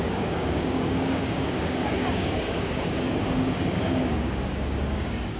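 Busy street noise: a steady wash of traffic with people's voices mixed in.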